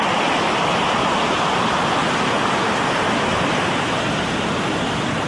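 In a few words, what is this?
water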